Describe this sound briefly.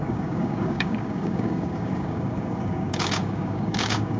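Vultures squabbling and flapping at a carcass.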